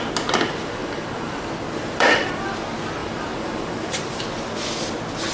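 Light clicks from the parts of a USB mini humidifier being handled, then one sharp knock about one and a half seconds in as its wood-grain cover is set onto the base, followed by faint rustling.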